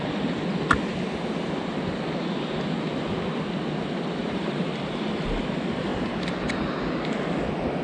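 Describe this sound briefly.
Steady rushing of shallow flowing river water.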